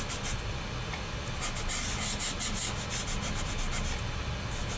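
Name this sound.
whiteboard eraser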